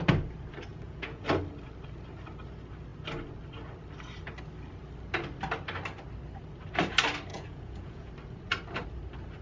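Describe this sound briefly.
Irregular clicks, knocks and rattles of a desktop computer being dismantled by hand: cables unplugged and components pulled from the metal case. A low steady hum runs underneath.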